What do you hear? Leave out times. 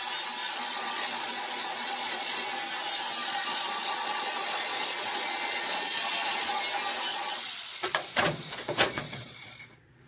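Corded handheld rotary tool with a cut-off wheel cutting the edge of a sheet-steel floor patch panel.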